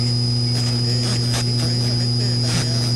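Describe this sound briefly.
AM radio static: a steady low hum and a thin high whistle that drifts slowly down in pitch, with dense crackling and faint garbled speech beneath.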